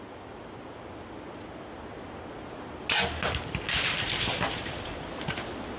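A Bowtech compound bow shot at a whitetail buck about two and a half seconds in: one sharp crack of the release and arrow hitting the deer, then a quick run of cracks and thumps, fading, as the deer crashes off through dry brush. The speaker says he could not have hit it any better.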